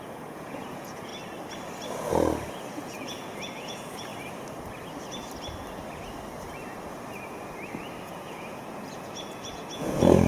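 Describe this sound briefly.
Songbirds singing repeated short phrases over a steady outdoor background.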